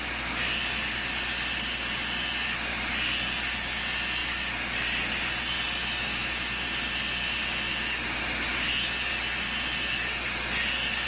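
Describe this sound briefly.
Tool and cutter grinder's wheel grinding a high speed steel single-lip countersink as the cutter is hand-rotated and fed into it, resharpening a dull edge.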